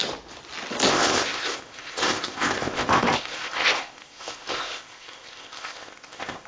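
A kitchen knife cutting through a whole raw cabbage head, the tight leaves crunching and crackling in a series of bursts, with the halves torn apart as the head splits.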